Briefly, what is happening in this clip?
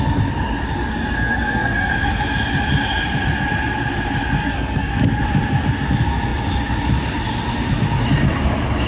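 Toyo Rapid Railway commuter train running at speed between stations, heard from inside the car: a steady rumble of wheels on the rails, with a high whine that drifts slowly in pitch.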